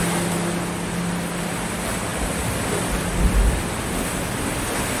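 Small ocean waves breaking and washing up a sandy beach: a steady surf hiss, with a few low rumbles of wind on the microphone a little past halfway.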